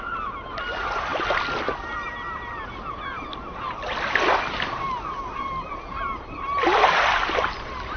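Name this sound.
waves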